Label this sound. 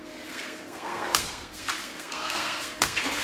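knocks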